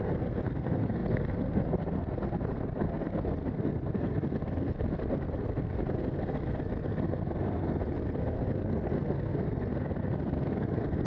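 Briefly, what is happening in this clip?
Wind rushing over the microphone of a camera on a moving motorcycle, with the motorcycle's engine running steadily underneath at road speed.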